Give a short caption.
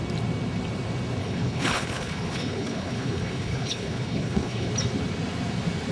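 Lakeside ambience: a steady low wash of rippling water and wind.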